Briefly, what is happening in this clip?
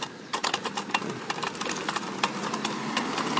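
A kick scooter rolling and rattling along a concrete sidewalk as it is walked, giving many irregular light clicks and taps, with footsteps.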